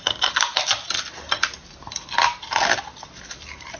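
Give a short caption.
Hard clear ice being bitten and chewed: a run of sharp, irregular crunches and cracks as chunks break off the block and are ground between the teeth.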